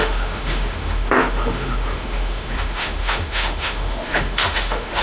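Small engine parts clatter on the workbench as they are handled, once loudly at the start and again about a second in. From about two and a half seconds in come short scraping strokes, roughly three a second.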